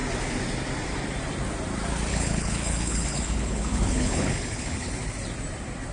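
City street traffic: motor vehicles running by with a steady low rumble, swelling slightly about three and a half seconds in.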